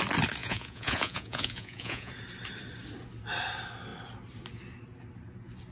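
Foil wrapper of a trading-card pack crinkling and tearing open, loud for the first two seconds or so. Then it gives way to the quieter rustle of the stack of cards being pulled out and handled.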